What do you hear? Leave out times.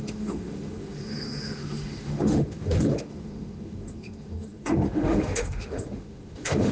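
Road vehicle driving along a rough, patched street.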